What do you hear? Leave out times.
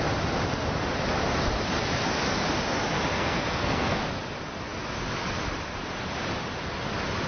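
Wind buffeting the microphone outdoors.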